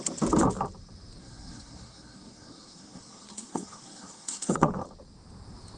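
Knocks and rustling from handling a freshly caught smallmouth bass and unhooking a crankbait in a kayak, with two louder bursts about half a second in and about four and a half seconds in and a few light clicks, over a steady hiss.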